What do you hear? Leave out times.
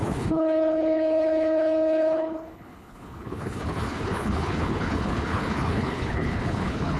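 Inside a Class 317 electric multiple unit running at speed: steady running noise of the train on the rails.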